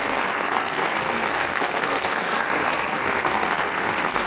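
Large crowd applauding steadily, the clapping of many hands blended into an even clatter.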